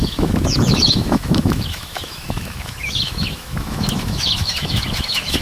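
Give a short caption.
Hoofbeats of a saddled Nokota horse on the dirt of a round pen as it is ridden around, moving up to a lope, over a low rumbling noise that rises and falls.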